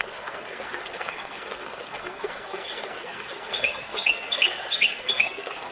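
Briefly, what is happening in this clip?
Stream running with a steady rush of water, while birds sing several short phrases of quick repeated chirping notes.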